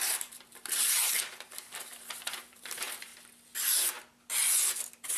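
Ka-Bar Mule folding knife's AUS-8 stainless blade slicing through lined notebook paper: about four hissing cuts, each lasting about half a second, with paper rustling between them. The edge slices the paper cleanly and is still very sharp after use.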